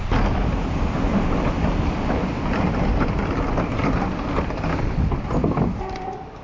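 Mountain bike rolling fast over the wooden planks of a footbridge, its tyres making a steady rapid clatter across the plank gaps.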